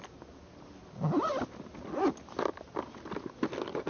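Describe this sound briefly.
Hands working in long riverbank grass and vegetation close to the microphone.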